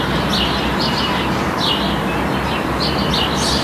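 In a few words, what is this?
bird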